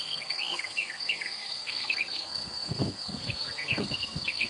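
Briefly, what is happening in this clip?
A cricket singing a steady, high, unbroken trill, starting after a moment of silence. Small birds chirp and twitter faintly in the background.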